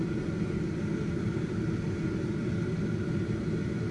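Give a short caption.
Air blower forcing air into a charcoal-fired melting furnace: a steady rushing roar with a faint motor whine.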